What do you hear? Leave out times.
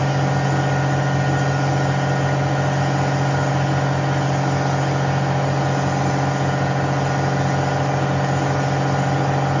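Compressed-air paint spray gun hissing steadily as it sprays car paint, over a steady machine hum.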